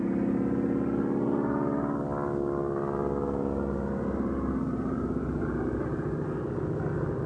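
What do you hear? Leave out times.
Propeller aircraft engine droning overhead as an aerobatic plane flies loops. The drone is steady.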